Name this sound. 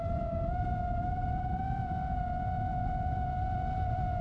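drone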